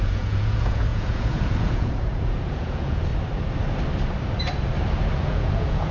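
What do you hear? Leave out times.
Steady low rumble of vehicle and road noise.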